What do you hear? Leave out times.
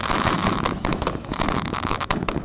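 A dense, continuous barrage of crackling and banging fireworks and pyrotechnic charges.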